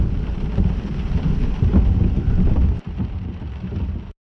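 Heavy thunder rumbling low, heard from inside a car, with rain pattering on the windscreen. About three seconds in the sound breaks off with a click and carries on quieter, then cuts to dead silence a second later.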